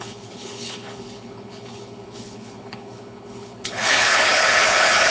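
Craft embossing heat gun being picked up with a few light handling clicks, then switched on about three and a half seconds in. Its fan starts abruptly into a loud, steady rush of hot air, blowing over the embossing powder on the clay to melt it.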